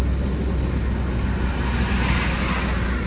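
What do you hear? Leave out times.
A car driving: a steady low engine and road rumble.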